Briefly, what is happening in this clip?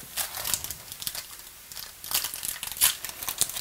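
Foil wrapper of a 2018 Chronicles Baseball card pack crinkling faintly as it is picked up and torn open.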